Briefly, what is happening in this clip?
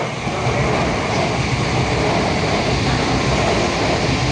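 Tokaido Shinkansen N700S train running past close by. A rushing sound builds slowly.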